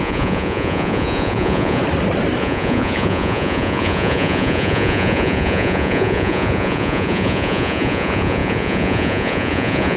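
Sea water washing and lapping against a dock, a steady wash with no distinct splashes.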